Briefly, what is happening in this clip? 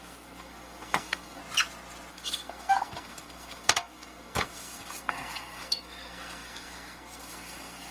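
Gloved hands rubbing and knocking on a sheet-metal air handler cabinet while it is wiped clean: scattered sharp clicks and knocks.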